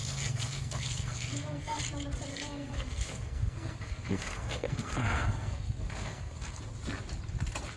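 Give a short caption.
Scattered short scrapes and taps of a mason's trowel spreading cement plaster along the top of a brick wall, with brief faint voices now and then.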